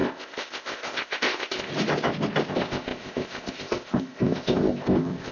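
Irregular knocks, clunks and scuffs of a heavy cast iron sink and its counter being moved and set in place, with a low rumble joining in about one and a half seconds in.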